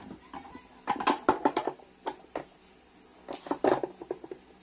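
Office-chair parts of hard plastic and metal clattering and knocking as they are handled, in two bursts of quick clicks and knocks.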